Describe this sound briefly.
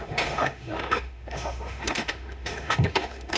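Hand tools working on the gear shaft of a dismantled ZF gearbox: a run of irregular sharp metallic clicks and clanks as a long-handled wrench is worked on the shaft end.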